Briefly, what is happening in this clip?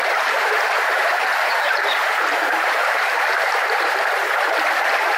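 Shallow brook flowing steadily, an even rush of running water.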